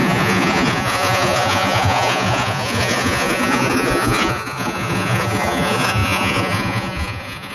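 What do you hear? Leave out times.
Model railway locomotive's small electric motor whirring and its wheels and coaches running and rattling on the track.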